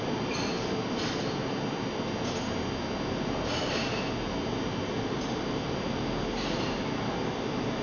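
Steady, loud rushing background noise, with a spatula scraping cream out of a plastic bowl in short strokes about every second or so.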